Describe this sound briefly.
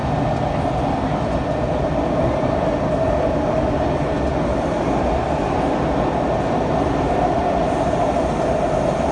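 Interior running noise of a C651 metro train in motion.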